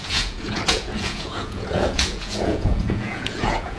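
Neapolitan mastiffs play-wrestling, making a string of short, irregular dog vocal noises.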